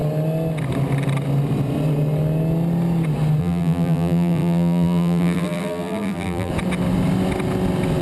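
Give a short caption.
Suzuki sport motorcycle engine heard from on board, the pitch holding steady.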